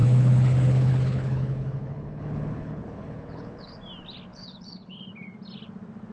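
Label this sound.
car engine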